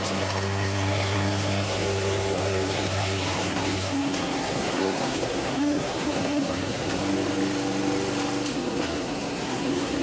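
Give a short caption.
Honda HR194 push lawn mower's single-cylinder four-stroke engine running steadily under load as it is pushed across the lawn cutting grass.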